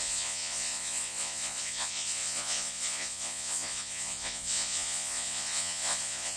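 Pieces of fish frying in hot oil in a kadai: a steady sizzle with constant spitting crackles.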